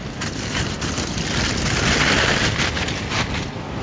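Aluminium foil crinkling and crackling as it is peeled open and pulled away, loudest about halfway through.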